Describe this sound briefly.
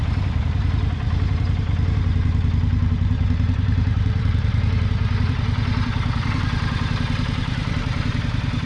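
Indian Scout Bobber's liquid-cooled V-twin idling steadily.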